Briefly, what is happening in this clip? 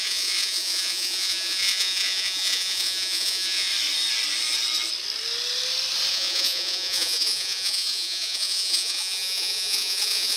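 Electric angle grinder grinding welds flush on a steel truck frame: a continuous harsh grinding with the motor's whine wavering up and down in pitch as the disc is worked over the metal.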